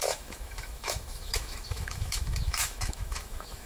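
X-Shot toy shotgun being loaded by hand: a series of sharp plastic clicks and snaps as the shell is pushed in and the action is worked, the loudest near the start and about three seconds in.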